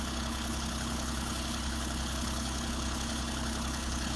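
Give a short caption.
Mini excavator's engine idling steadily, with a low, even hum and no change in speed.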